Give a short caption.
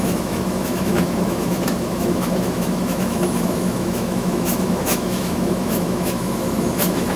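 A pencil scratching on watercolour paper in short, faint strokes, writing a signature, over a low steady hum.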